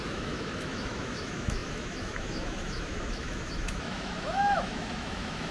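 Steady rushing of the Casca d'Anta waterfall. A dull thump comes about one and a half seconds in, and a single short bird call near the end.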